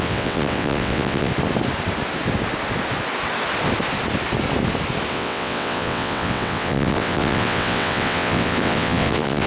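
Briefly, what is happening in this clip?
Ocean surf breaking and washing up the beach around the pier pilings.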